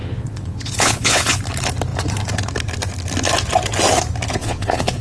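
Foil wrapper of a Donruss football card pack crinkling as it is torn open by hand, in a run of irregular crackles that starts about a second in.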